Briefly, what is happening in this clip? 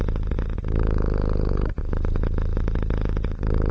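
A domestic cat purring steadily.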